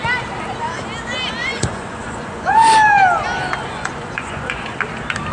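High-pitched shouts from a soccer sideline, with one loud, long yell about two and a half seconds in. A single sharp knock comes just before it, and near the end there is a quick run of about seven sharp claps.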